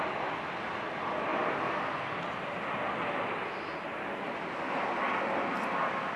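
Twin jet engines of a Boeing 787-8 at takeoff thrust as it lifts off and climbs: a steady, loud rushing jet noise with faint steady whining tones in it.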